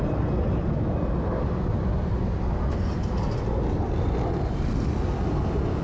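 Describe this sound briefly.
Steady low rumble of outdoor background noise with no distinct events.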